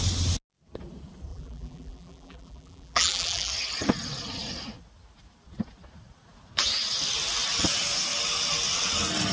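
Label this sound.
angle grinder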